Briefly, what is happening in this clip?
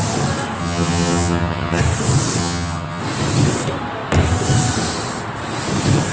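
A hand printmaking roller rolled back and forth over paper laid on an inked woodblock: a steady rubbing, rolling noise that swells with each stroke, pressing the print.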